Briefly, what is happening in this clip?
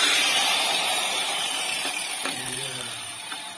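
Handheld electric tile cutter with an abrasive disc cutting through a ceramic tile.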